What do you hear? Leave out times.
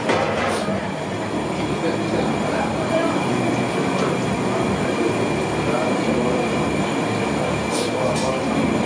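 Steady bubbling and sizzling from a large kadai of hot oil deep-frying gulab jamun over its burner, with a couple of faint clicks.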